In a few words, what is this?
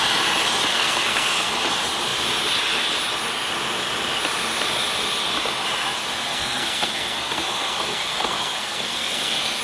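vacuum cleaner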